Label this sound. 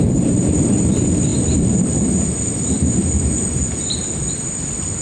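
thunder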